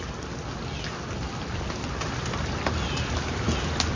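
Food frying over a wood fire: a steady crackling sizzle with scattered sharp pops, the loudest about four seconds in.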